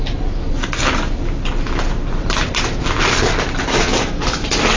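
Plastic packaging crinkling and rustling in irregular bursts as hands rummage through packets in a cardboard box, busier from about halfway through.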